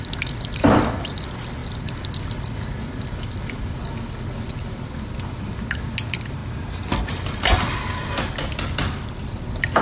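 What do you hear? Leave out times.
Espresso trickling from the two spouts of a Zacconi espresso machine's portafilter into a glass shot cup during a test shot, over a steady low background. A few sharp knocks or clicks break in.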